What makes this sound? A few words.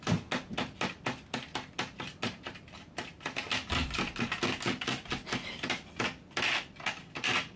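plastic spoon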